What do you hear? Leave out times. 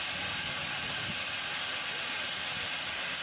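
Steam hissing steadily from a standing 1923 ALCO narrow-gauge steam locomotive, an even, unbroken hiss with no chuffing.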